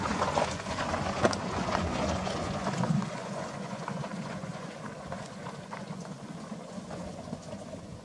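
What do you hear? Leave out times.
Small Suzuki hatchback driving slowly over a rough gravel dirt track, its tyres crunching and popping loose stones over the low hum of the engine.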